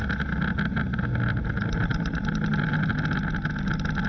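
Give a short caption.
Dirt-track race car's engine running loud, heard from inside the cockpit.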